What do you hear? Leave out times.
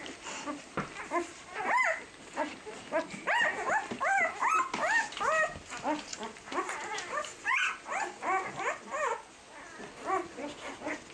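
Seven-day-old flat-coated retriever puppies squeaking and whimpering while nursing: many short, high, bending calls in clusters, with quieter gaps between.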